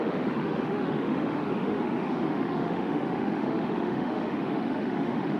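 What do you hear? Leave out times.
Water spilling down the face of the Grand Coulee Dam spillway, a steady rushing noise that neither rises nor falls.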